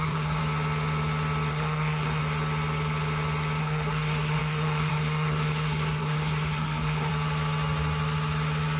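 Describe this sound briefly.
A cesspool pumping truck runs steadily with an even, engine-like hum.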